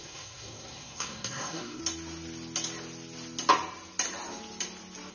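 Peas, beans, carrot and broken cashews frying in oil in a pan and being stirred: a light sizzle with irregular scrapes and knocks of a utensil against the pan, every half second to a second.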